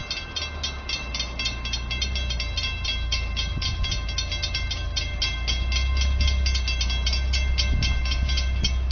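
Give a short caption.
Railroad crossing warning bell ringing rapidly and evenly as the crossing gates come down.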